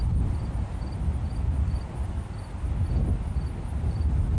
Pleasant Hill, MD, USA - Ququ